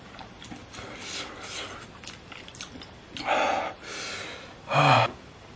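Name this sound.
breathing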